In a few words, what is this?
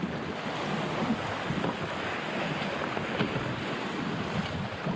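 wind and water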